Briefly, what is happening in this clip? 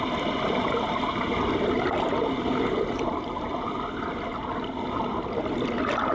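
Water rushing and gurgling past an underwater camera on a moving boat's hull.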